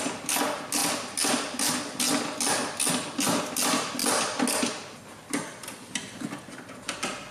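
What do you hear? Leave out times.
Ratchet wrench worked in quick short strokes.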